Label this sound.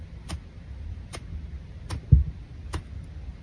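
ticks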